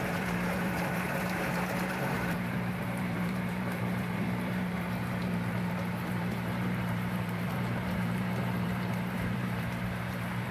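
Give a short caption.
Small portable countertop dishwasher running its wash cycle: a steady low hum under the hiss and splash of water spraying over the dishes and against the door window.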